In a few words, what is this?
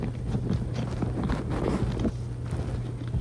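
trading cards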